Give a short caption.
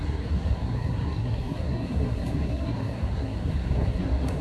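Steady low rumble of a moving public-transport vehicle heard from inside the cabin.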